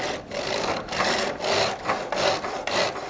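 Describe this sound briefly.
LEGO Corporate Alliance Tank Droid's plastic tread wheel rolling back and forth across a wooden tabletop under a pushing hand.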